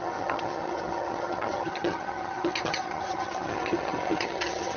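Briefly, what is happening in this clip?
Kitchen working sounds: a steady machine hum under frequent clicks and knocks of utensils and pans.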